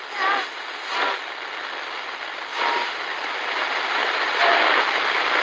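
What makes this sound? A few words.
hiss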